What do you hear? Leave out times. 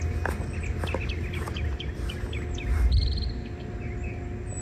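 Small birds chirping repeatedly outdoors over a steady low hum, with a few light clicks.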